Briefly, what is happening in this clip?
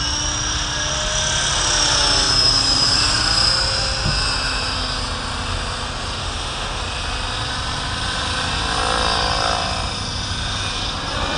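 Align T-Rex 550E electric RC helicopter in flight: the whine of its motor and rotor blades, rising and falling in pitch as it manoeuvres and passes.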